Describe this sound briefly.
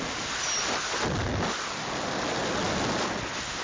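Wind rushing and buffeting in uneven gusts over a high-power rocket's onboard camera microphone as it falls fast under only its drogue parachute, the main parachute having failed to deploy.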